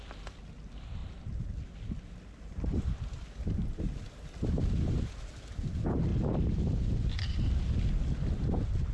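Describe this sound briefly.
Wind gusting over the microphone in uneven low rumbles, rising and falling over the whole stretch.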